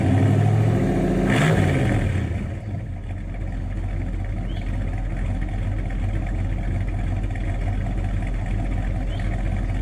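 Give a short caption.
1986 Ford F-150's built 351 Windsor V8 with a Comp Cams hydraulic roller cam, breathing through shorty headers and Flowmaster 40 Series mufflers. It is revved up several times.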